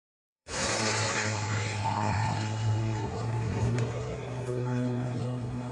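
Aerobatic propeller plane's engine droning as it flies past, loudest about a second in and slowly fading as it climbs away, with onlookers' voices mixed in.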